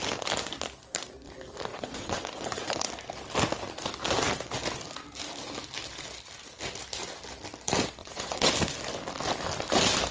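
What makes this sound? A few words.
plastic bag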